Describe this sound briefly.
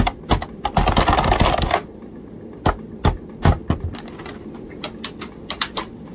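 Computer keyboard keys being tapped and typed on: scattered sharp single clicks.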